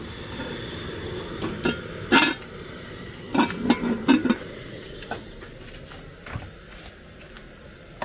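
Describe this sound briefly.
Gas burner on a metal stove stand.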